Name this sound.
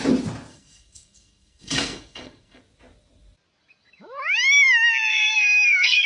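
cat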